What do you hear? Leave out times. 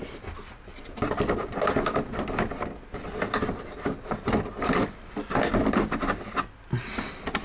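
Plastic body shell of a Traxxas TRX-6 6x6 RC crawler being handled and pressed down onto its chassis: irregular rustling, scraping and clicking.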